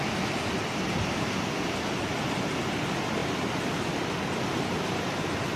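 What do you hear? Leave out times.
Floodwater rushing through a swollen river past a broken concrete bridge: a loud, steady rush of churning water.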